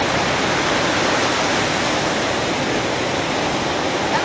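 Ocean surf breaking on a beach: a steady, even wash of waves, big swell over five feet thrown up by a distant hurricane.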